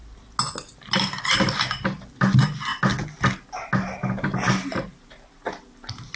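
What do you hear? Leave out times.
Metal fork and knife clinking and scraping irregularly against a ceramic bowl, mixed with a basset hound eating from the bowl.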